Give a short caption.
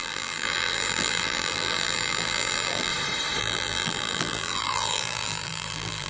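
Gas brazing torch flame hissing steadily as it heats a copper pipe joint on a refrigerator compressor, unbrazing the old leaking condenser line.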